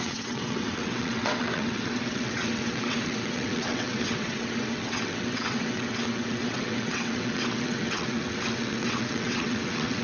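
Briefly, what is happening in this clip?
Popcorn kernels sizzling in hot bubbling caramel in a pan while being stirred with a spatula, with many small crackling ticks, over a steady low hum.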